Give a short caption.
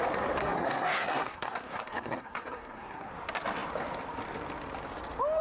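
Skateboard wheels rolling on pavement.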